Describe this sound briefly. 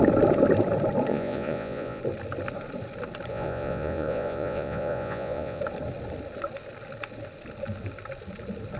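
Scuba diver's breathing through a regulator, heard underwater.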